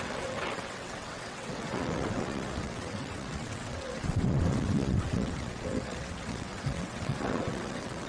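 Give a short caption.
Steady heavy rain with thunder.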